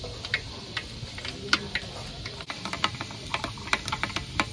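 Hot oil frying spices in a large aluminium pot over a wood fire, popping and spitting in irregular crackles.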